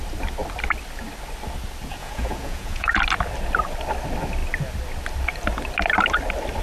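Muffled water noise picked up by a GoPro in its waterproof housing underwater: a steady low rumble with scattered clicks. Short louder bursts of noise come about half a second in, about two and a half seconds in, about five and a half seconds in and near the end.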